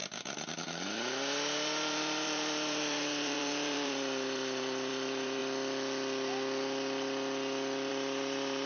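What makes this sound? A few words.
fire pump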